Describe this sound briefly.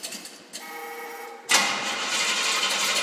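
Classic Pontiac GTO V8 being started.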